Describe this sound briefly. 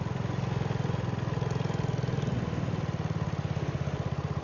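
Motor vehicle engine running steadily while on the move.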